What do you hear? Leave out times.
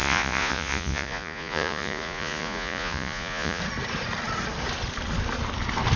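Wind buffeting the microphone while riding an e-mountain bike, with tyre and trail noise underneath.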